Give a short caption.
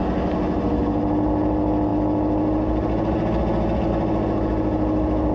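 Twin-turbo Ford Mustang Shelby GT350R's 5.2 L flat-plane-crank V8 idling steadily through its quad exhaust tips. The turbos are new and not yet broken in.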